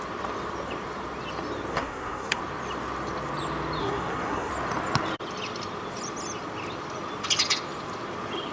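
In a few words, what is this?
bird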